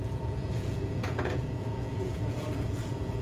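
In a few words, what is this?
room hum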